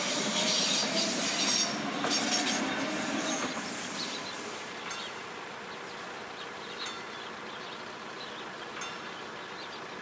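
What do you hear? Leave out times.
Red S-Bahn electric multiple-unit train passing over the level crossing: its motors whine, rising in pitch, and its wheels clatter over the rails.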